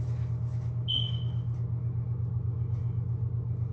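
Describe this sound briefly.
Steady low hum, with a few light taps and knocks over it.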